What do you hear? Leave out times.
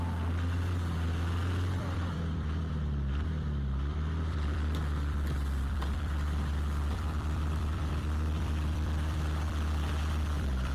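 ARO 4x4's engine running hard and loud as it ploughs through deep snow, the revs dipping and climbing again several times as it works through.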